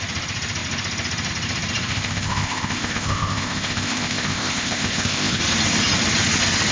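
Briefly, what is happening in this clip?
Narrow-gauge steam locomotive hauling a train of wooden coaches, approaching and passing close by with a steady hiss of steam and the running of the train, growing louder as it nears.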